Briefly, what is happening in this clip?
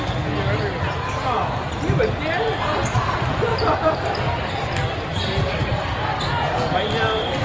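Busy indoor volleyball tournament ambience in a large hall: many voices in the background, volleyballs being struck and bouncing on the courts, and several short, high, steady whistle blasts.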